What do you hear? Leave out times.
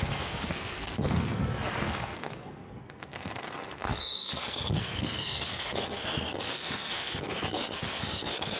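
Fireworks display at close range.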